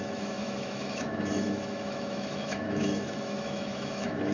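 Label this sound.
drilling machine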